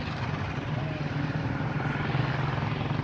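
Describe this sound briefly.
Motor vehicle engine and street traffic, a steady low hum under an even rumble of road noise.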